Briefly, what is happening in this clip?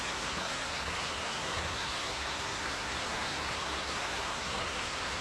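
A small stream cascading over rocks close up, a steady rushing splash of water.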